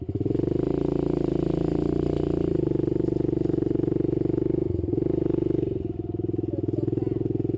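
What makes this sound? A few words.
dirt bike engine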